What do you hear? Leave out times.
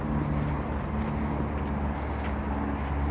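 Steady drone of road traffic on an overpass above.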